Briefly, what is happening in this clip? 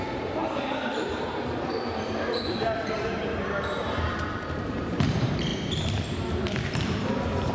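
Futsal ball being kicked and bouncing on a wooden gym floor, with overlapping indistinct voices of players and onlookers, all echoing in a large hall.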